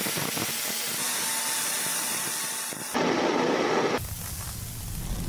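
Power tool's sanding disc grinding rusty steel: a steady hissing grind that changes abruptly twice, loudest for about a second starting three seconds in.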